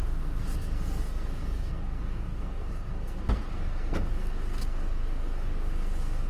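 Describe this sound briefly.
Car idling, a steady low rumble heard from inside the cabin.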